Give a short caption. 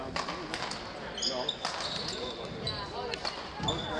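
Badminton hall ambience: a series of sharp racket hits and a few high shoe squeaks on the hardwood gym floor, with voices talking.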